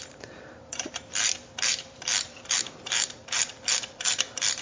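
Hand ratchet wrench clicking as it is swung back and forth in an even run of strokes, about two or three a second, starting about a second in, while it backs out a bolt holding the ignition coils on a VW 1.8-litre engine.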